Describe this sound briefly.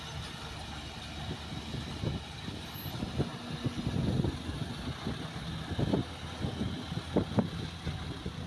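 Diesel engines of a light dump truck and a Kobelco hydraulic excavator running steadily, with scattered knocks and thuds.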